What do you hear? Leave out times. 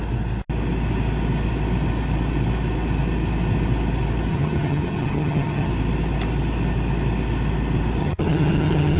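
Heavy diesel engines of a Case 1650K crawler dozer and a dump truck running as the dozer pushes the stuck truck with its blade.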